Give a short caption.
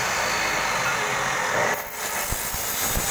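Electric abrasive chop saw starting up sharply and grinding through steel tubing, the cut-off wheel throwing sparks as it bites into the metal.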